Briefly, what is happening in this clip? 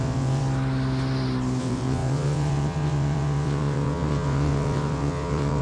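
Stand-up jet ski engine running hard at steady high revs.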